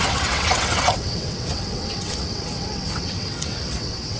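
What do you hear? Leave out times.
Night-time outdoor ambience with a steady high-pitched insect drone and an owl hooting.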